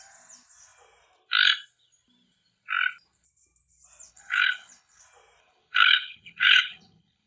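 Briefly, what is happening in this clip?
Toco toucan giving its harsh croaking call.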